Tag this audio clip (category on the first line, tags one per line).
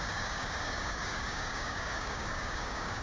Soundscapes > Nature
soundscape
natural-soundscape